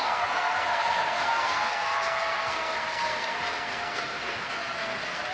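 Arena crowd applauding, faint and steady, easing off slightly toward the end, with a faint murmur of voices in it.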